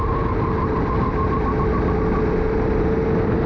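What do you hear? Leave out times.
Sodi kart's engine running under racing load, heard through a helmet chin-mounted camera with heavy wind rush over the microphone; the engine note rises and falls slightly through the corners.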